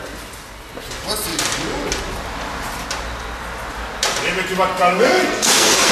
Court-St.-Étienne, Belgique - The warehouse
People working, prepairing future roadworks, they store traffic signs.